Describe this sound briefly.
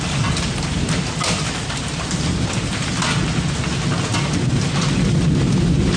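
Steady rain falling during a thunderstorm.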